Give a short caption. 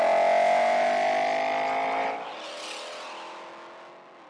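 2020 Ford Mustang Shelby GT500's supercharged 5.2-litre V8 accelerating hard.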